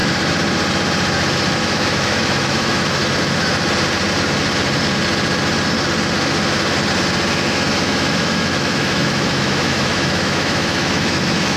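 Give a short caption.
A ferryboat's engine running steadily underway, a deep even drone with water rushing and churning in the wake.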